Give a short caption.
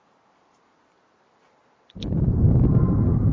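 Wind buffeting the microphone.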